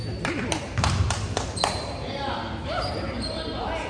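Basketball bouncing on a hardwood gym floor, about six bounces in quick, uneven succession in the first two seconds, with talking voices in the gym around it.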